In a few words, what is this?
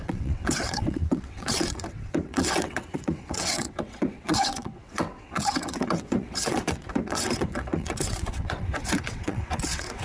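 ratchet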